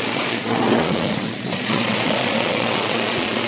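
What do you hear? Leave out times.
Truck-mounted carpet-cleaning wand with a glide working carpet: a steady rushing hiss of hot water being sprayed and sucked back up through the wand, dipping briefly a few times as the strokes change.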